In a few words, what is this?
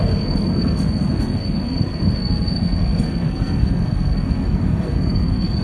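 freight train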